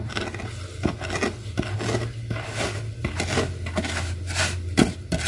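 Granulated sugar being poured from a container into a blender jar: irregular gritty rustling with many sharp little ticks and taps.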